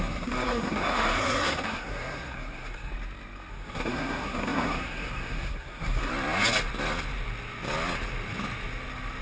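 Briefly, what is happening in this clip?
Dirt bike engine, heard from the rider's own bike, revving up and down over and over as it is ridden along a rough, muddy trail, with knocks and clatter from the bike over the bumps.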